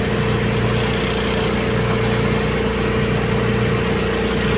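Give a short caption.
Ship's engine-room machinery running: a loud, steady, even noise.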